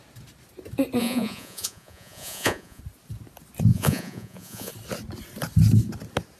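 Handling and rummaging noise around wooden cabinets: scattered knocks and clicks, the sharpest about three and a half seconds in and a dull thump about five and a half seconds in. A brief pitched sound comes about a second in.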